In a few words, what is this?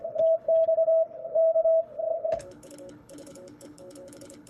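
Morse code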